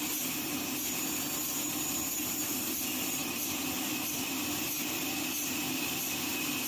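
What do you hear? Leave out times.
Horizontal band sawmill cutting lengthwise through a neem log: a steady, loud machine noise with a faint, regular high-pitched ticking over it.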